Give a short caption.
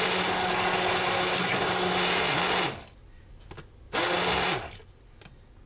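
Electric immersion (stick) blender running in a thick avocado-yogurt dressing, with a steady motor hum.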